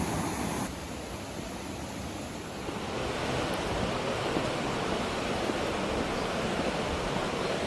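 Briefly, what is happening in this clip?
Mountain river rushing over rocks: a steady hiss of water that steps louder and quieter at several cuts.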